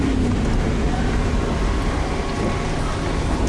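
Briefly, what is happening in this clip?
Car driving along a road, heard from inside the cabin: steady engine and tyre noise.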